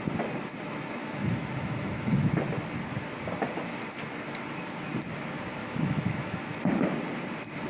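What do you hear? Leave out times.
Distant fireworks going off at irregular intervals, with soft low thuds and a few sharper pops. Short, high tinkling tones sound over them throughout.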